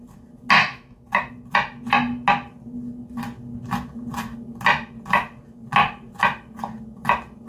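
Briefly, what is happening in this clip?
Chef's knife chopping on a bamboo cutting board.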